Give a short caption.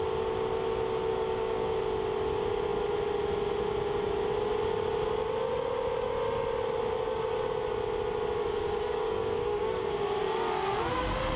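Hexacopter's six 2300 kV brushless motors and propellers whining steadily, several close pitches sounding together.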